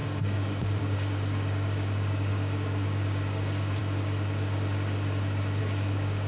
Sound effects > Objects / House appliances
Microwave turning on and running. Recorded with my phone.